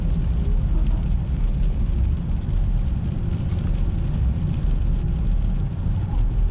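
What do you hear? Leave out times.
Car driving on a wet road: a steady low rumble of engine and tyres with a haze of tyre hiss over it.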